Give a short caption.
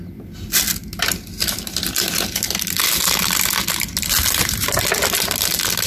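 Clear plastic accessory bags crinkling and rustling as they are handled.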